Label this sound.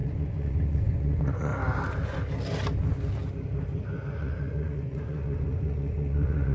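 engine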